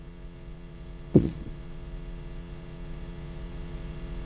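Steady electrical mains hum in the sound system, slowly growing louder, with one brief short sound about one and a half seconds in.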